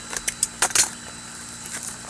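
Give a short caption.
Handling of a trading-card pack.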